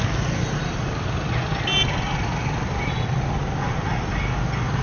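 Road traffic noise from vehicles on the street: a steady low rumble, with a short high-pitched squeak about one and a half seconds in.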